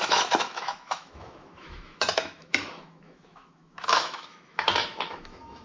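A serving spoon clinking and scraping against the pan and dishware while gnocchi are served: a handful of short, sharp clatters, the loudest about four seconds in.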